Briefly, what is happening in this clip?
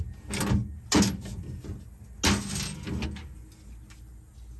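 Hand riveter setting pop rivets into galvanized sheet steel: a series of sharp, irregular metallic clacks and snaps, about eight in all, some with a brief low ring.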